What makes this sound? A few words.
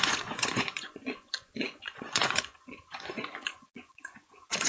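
chip bag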